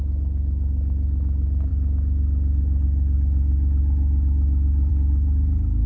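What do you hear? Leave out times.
A motor vehicle's engine running at a steady speed, close by and loud.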